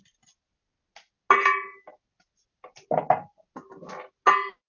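A few sharp clinks and knocks, some with a brief ring, coming through a video call's microphone; the first, about one and a half seconds in, and the last, near the end, are the loudest.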